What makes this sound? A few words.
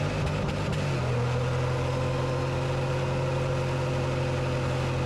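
jeep engine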